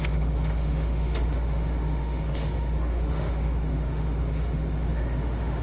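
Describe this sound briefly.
Steady low rumble of supermarket background noise around a refrigerated produce display, with a few sharp clicks of plastic berry clamshells being picked up and handled.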